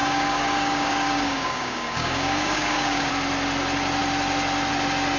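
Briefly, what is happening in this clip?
Engine of a tracked boom lift running steadily with a droning hum.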